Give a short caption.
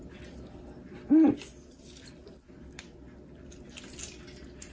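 Wet handling of raw chicken drumsticks over a bowl of water in a steel sink as the skin is pulled off by hand: drips and small splashes.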